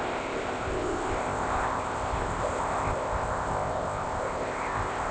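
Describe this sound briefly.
Boeing 787-9 Dreamliner on final approach, its two Rolls-Royce Trent 1000 turbofans running at approach power: a steady jet rumble and rush.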